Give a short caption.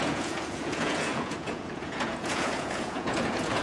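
Hydraulic Hyundai crawler excavator running steadily while its bucket tears into a wood-frame house, with continual cracking, splintering and crunching of lumber and siding over the engine.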